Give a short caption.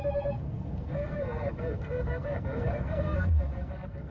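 Steady low rumble of a Scania 113 truck cab on the move, with voices talking over it throughout.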